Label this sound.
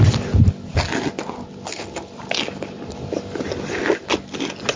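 chewing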